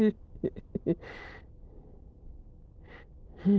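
A person's soft voice making short murmured baby-talk sounds and breathy sighs, with a few sharp little clicks about half a second in.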